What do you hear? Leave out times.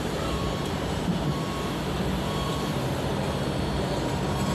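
Radio-controlled model trucks and construction machines running together.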